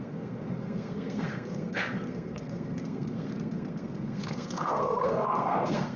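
A dog playing hyperactively on a hard floor, with scattered sharp clicks and scuffles. It gives a brief, wavering vocal sound for about a second, starting around four and a half seconds in.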